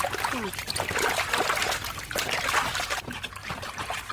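Water splashing and sloshing in a large metal basin as several hands rub and rinse peeled banana flowers, with many small wet clicks and a single knock near the end.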